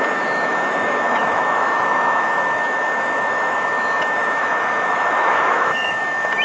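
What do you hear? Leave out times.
Steady rushing outdoor noise on the camcorder microphone.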